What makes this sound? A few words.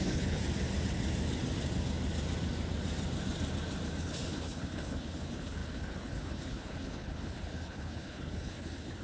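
freight train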